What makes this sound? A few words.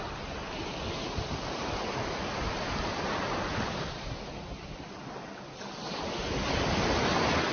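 ocean waves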